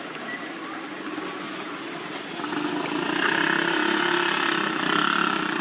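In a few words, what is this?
vehicle engine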